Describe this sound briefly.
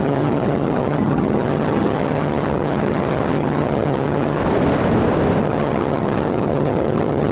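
Steady rush of wind on the microphone mixed with road noise from a car driving at speed.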